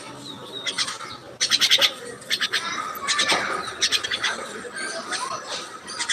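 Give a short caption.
Myna calling.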